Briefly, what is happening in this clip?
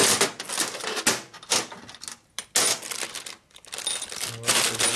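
Loose steel engine hardware (long bolts, rods and spacers) clinking and clattering against each other and a steel workbench as it is picked up and sorted by hand, in irregular bursts of knocks with short pauses between.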